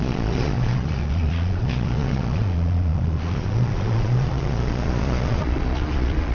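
Fire engine's aerial ladder being raised: the truck's engine runs the ladder's hydraulics with a steady low hum whose pitch wavers and then steps up about five and a half seconds in.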